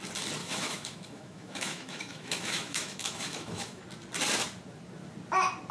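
Plastic baby-wipes package crinkling in short bursts as a baby grabs and lifts it, loudest about four and a half seconds in. A baby's voice starts just before the end.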